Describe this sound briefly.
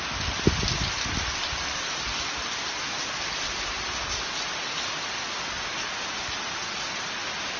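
Heavy rain falling steadily: an even, constant hiss.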